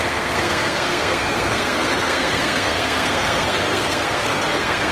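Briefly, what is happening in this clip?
Electric model trains running on a layout's metal track, a steady rumble and whir of wheels and motors that holds at one level throughout.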